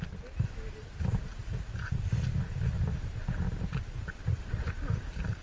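Wind buffeting the camera's microphone, a low, irregular rumble, with faint footsteps on packed snow and slush.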